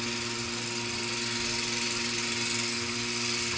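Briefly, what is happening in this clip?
Truck engine running steadily at a constant speed while the loader crane works.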